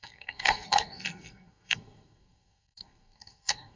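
Sharp clicks and knocks of camp cooking gear being handled. A loud knock with a short clatter comes just under a second in, then scattered single clicks, two of them near the end.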